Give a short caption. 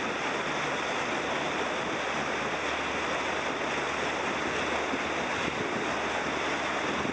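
Wind buffeting the microphone over the rush and splash of water past a moving boat in a fresh breeze, steady throughout.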